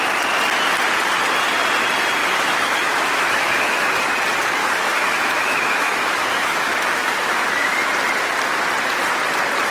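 A packed football stadium crowd applauding steadily: a sustained tribute applause from the whole ground. A few faint thin high tones drift over the clapping.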